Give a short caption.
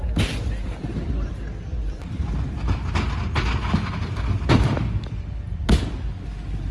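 Irregular, echoing thuds of gymnasts landing and bouncing on trampolines and a tumbling track in a large arena hall, about six in all, over a steady low hum and faint voices.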